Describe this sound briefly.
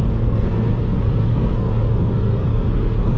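Ford Fiesta ST's 1.5-litre turbocharged three-cylinder engine and tyres at steady autobahn cruising speed, heard from inside the cabin as a continuous low drone.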